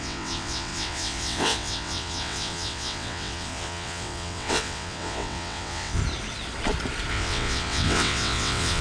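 A few sharp knocks as whole freshwater fish are set into an aluminium cooking pot, over high chirping that repeats about four times a second, in two spells: at the start and again near the end.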